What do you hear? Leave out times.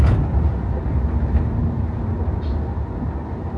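Tesla Model Y driving, an electric car with a steady low road and tyre rumble.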